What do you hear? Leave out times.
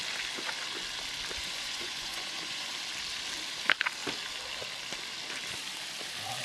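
Battered fish frying in a large pan of hot oil over a campfire: a steady sizzle, with a few sharp clicks and knocks.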